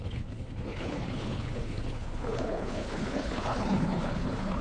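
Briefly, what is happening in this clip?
A touch-free automatic car wash heard from inside the car.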